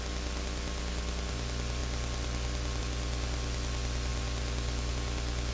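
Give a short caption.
Steady electrical hum with hiss from the recording itself. No game or crowd sound stands out.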